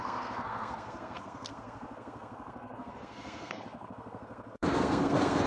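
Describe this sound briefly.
Yamaha XT600E single-cylinder motorcycle engine running under way, with wind and road noise.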